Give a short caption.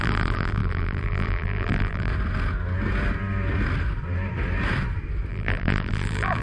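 Mercury 2.0 litre V6 135 two-stroke outboard running at high speed, heard from the speedboat's cockpit with wind and water noise, at about 100 km/h.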